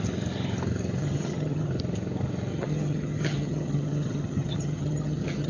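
A small motorboat engine running steadily at low revs, with a few faint clicks over it.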